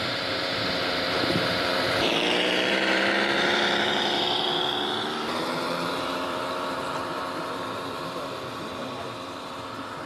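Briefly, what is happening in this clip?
Simulated diesel truck engine sound from a scale RC truck's sound module, running steadily.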